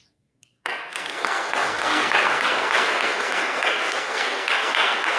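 Audience applauding, breaking out suddenly about a second in after a brief hush and then going on steadily.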